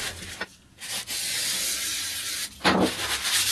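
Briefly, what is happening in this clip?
An electric sanding or grinding tool whining as it works on the steel frame of an old hand saw.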